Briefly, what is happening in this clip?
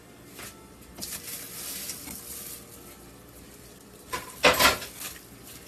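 Plastic wrap rustling as it is peeled off a slab of raw meatloaf mixture, with a few sharp clatters of a kitchen knife and utensils being handled.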